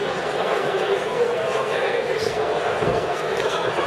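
Spectators around a boxing ring shouting and talking over one another, echoing in a large hall, with a few dull thuds from the boxers in the ring.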